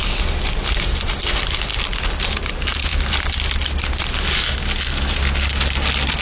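Food sizzling and crackling in a hot pan: a dense, irregular spatter of small crackles, over a steady low rumble.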